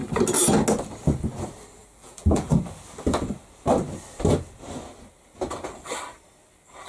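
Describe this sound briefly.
Irregular knocks, clatter and short scrapes of tools and objects being handled and set down on a wooden workbench.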